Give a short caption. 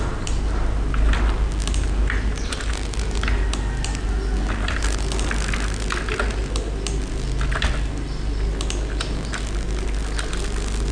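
Computer keyboard keys clicking at irregular intervals as shortcuts are typed, over a steady low hum.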